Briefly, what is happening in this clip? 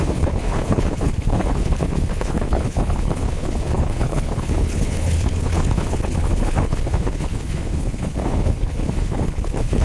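Loud, steady wind rumble on the phone microphone, mixed with the running of a motorbike engine, as the bike moves along the road.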